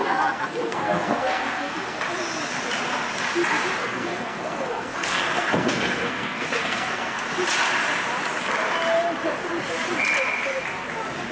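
Indistinct chatter of spectators in an ice rink, with occasional short sharp clacks from hockey sticks and puck during play.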